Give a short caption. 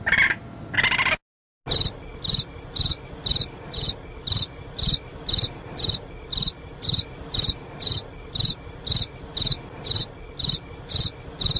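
Three separate animal sounds in turn.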